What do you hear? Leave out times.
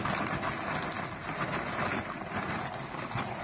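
Charcoal briquettes being poured from a paper bag into the Lotus Grill's small perforated metal charcoal holder: a continuous clatter of many small knocks with paper rustling.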